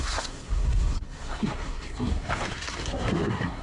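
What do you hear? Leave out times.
A landing net with a walleye being brought aboard a fishing boat and set on the deck: scattered knocks and handling noise over a steady low wind rumble.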